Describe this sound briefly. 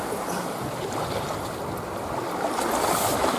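Steady rushing noise of sea water moving and wind on the microphone.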